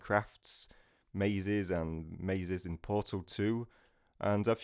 Speech > Solo speech
I'm half French half British, so that explains my accent. 2025 05 06 France.
Dare, Tascam, NT5, pseudonym, male, Rode, FR-AV2, Dare2025-07